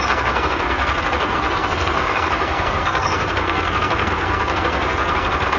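Tractor engine running steadily at an even speed.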